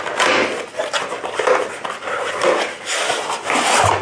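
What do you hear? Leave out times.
Cardboard ammunition box being handled and opened: cardboard rubbing and scraping.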